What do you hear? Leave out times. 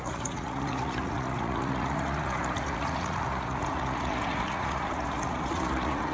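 Water pouring and trickling from a small pump-fed tabletop fountain into its basin.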